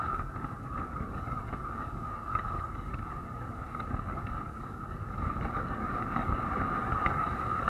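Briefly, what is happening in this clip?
Lionel model train running on its track, heard from a camera riding aboard.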